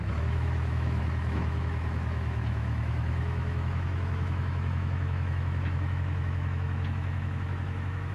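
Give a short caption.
Case 580K backhoe's Cummins-built diesel engine running steadily while the loader bucket pushes into a brush pile, its pitch dipping and rising again several times as the load and throttle change.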